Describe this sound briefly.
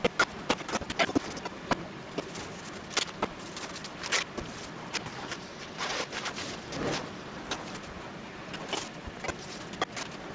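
Kitchen things being handled and set down on a wooden counter: scattered knocks and clinks from a stainless steel bowl, a drink can and a glass, over a steady background hiss.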